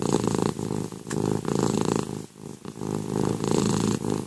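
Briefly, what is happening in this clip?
Domestic cat purring noisily.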